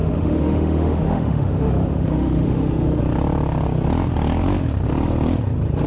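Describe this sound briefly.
Dirt bike engine running under load off-road, its revs rising and falling again and again as the throttle is worked.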